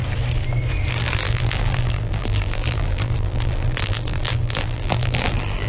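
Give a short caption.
Irregular rustling, crinkling and sharp little clicks of hands handling a doll and pulling off its glued-on wig, over a steady low hum.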